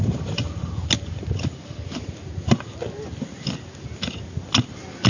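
A pickaxe striking the earth at the bottom of a hole, a string of sharp knocks at uneven intervals, four of them loudest.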